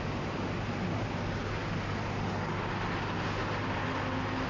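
Wind blowing, a steady rushing noise.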